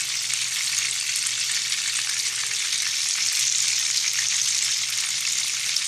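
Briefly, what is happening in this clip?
Chicken karaage deep-frying in a pan of hot oil: a steady sizzling crackle of bubbling oil around the pieces, with a faint low hum underneath.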